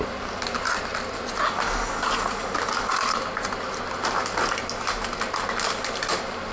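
Hands handling a plastic Heroclix miniature on its dial base and a foil booster pack: a scatter of light clicks and taps, with some crinkling of the pack.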